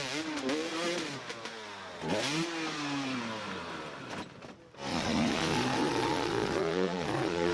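Enduro dirt bike engines revving up and down in repeated throttle blips, about two a second, as the riders work over rocks and roots. The sound dips briefly about four and a half seconds in, then another bike carries on with the same rising and falling revs.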